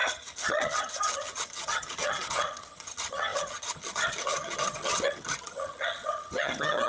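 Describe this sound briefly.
A dog barking and yipping repeatedly, in short calls.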